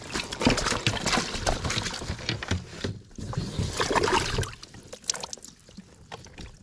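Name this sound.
fish splashing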